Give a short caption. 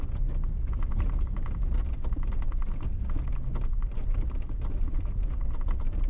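A Jeep driving slowly over a rough dirt trail, heard from inside with the window down: a steady low rumble of engine and tyres with a rapid, continuous patter of clicks and rattles as it bounces over the stony ground.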